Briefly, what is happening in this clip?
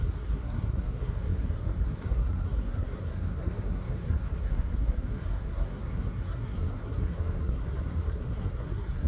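Steady low rumble of a car's road and engine noise heard from inside the cabin while driving.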